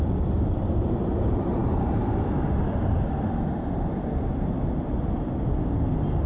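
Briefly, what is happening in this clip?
Steady road-traffic noise heard while cycling, with wind rumbling on the microphone.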